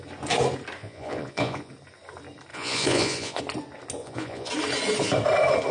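A metal spoon stirring thick lentil-and-chicken haleem in a steel pot: irregular wet swishing and scraping against the pot, with a sharper knock of the spoon on the pot about halfway through.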